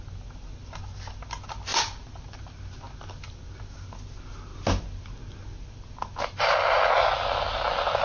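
Sharp clicks from handling the plastic body of a National Radicame C-R3 radio/camera, two louder ones about three seconds apart. Near the end its AM radio is switched on and gives a steady hiss of static through its small speaker.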